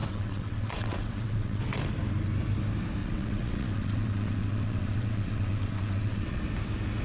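A steady low hum like a vehicle engine running nearby, with sharp clacks: three in the first two seconds and one near the end.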